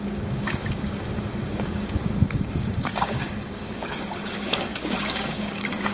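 Steady wind and sea water washing against a rocky shoreline, with a few faint scattered clicks and knocks.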